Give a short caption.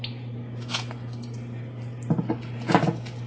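Cut slabs of chalcedony and jasper clicking and knocking against each other as they are pulled apart by hand.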